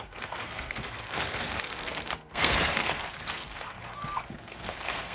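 Packaging paper rustling and crinkling in uneven bursts as a new bag is unwrapped by hand.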